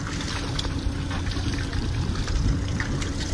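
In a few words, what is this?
fishing reel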